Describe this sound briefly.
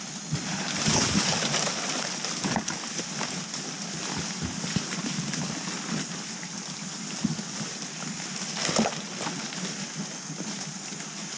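Rainforest-floor ambience as a troop of agile mangabeys gathers: a steady high hiss with scattered sharp snaps and knocks in the leaf litter and branches.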